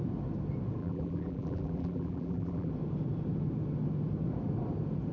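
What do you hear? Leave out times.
Steady running rumble of a Nagano Shinkansen train, heard from inside the passenger cabin: wheel and track noise at a constant pace.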